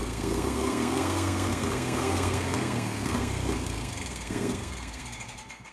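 The single-cylinder four-stroke engine of a 1981 Honda Passport C70 (Super Cub) running after a kick start, kept alive only by starting fluid sprayed into the intake, since the carburetor is not yet working. It runs loud for several seconds, then fades and dies about five and a half seconds in.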